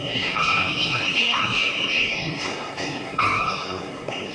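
Marker pen squeaking against a whiteboard as words are written, in several short squeaks about a second apart.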